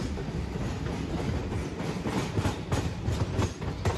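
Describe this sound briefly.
WDG3A ALCO diesel locomotive's 16-cylinder ALCO 251 engine chugging under power, heard from the train riding behind it. Wheels clatter over rail joints throughout, with the sound swelling louder a few times.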